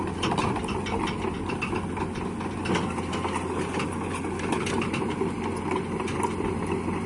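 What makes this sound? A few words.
excavator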